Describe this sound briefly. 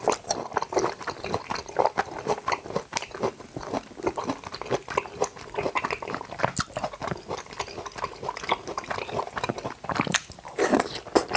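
Close-miked chewing of soft jackfruit and toddy palm fruit: a continuous run of wet mouth clicks and smacks with no break.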